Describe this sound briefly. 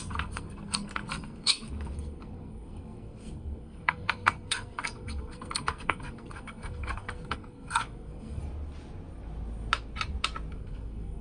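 Irregular small clicks and taps of fingers handling a motherboard and its AMD stock CPU cooler and fan cable, coming in short clusters.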